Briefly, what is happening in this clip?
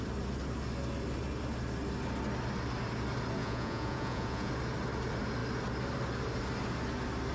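Rice combine harvester running steadily: a loud, even engine drone with the reel and cutting gear working through the crop.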